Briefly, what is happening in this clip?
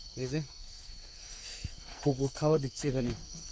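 Night insects, crickets, chirping in a steady high-pitched chorus, with short spoken phrases over it.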